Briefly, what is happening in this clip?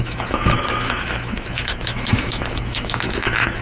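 Hand-held carving V-tool slicing into basswood: an irregular string of short, faint cutting and scraping strokes with a few sharper clicks as the chips come away.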